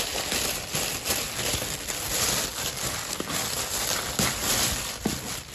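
Rustling and crinkling of packaging being handled while an item is unwrapped, with a few short sharp crackles.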